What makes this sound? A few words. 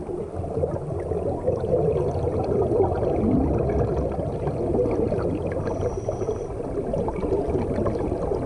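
underwater bubbles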